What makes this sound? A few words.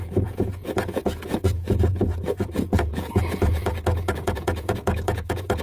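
retaining nut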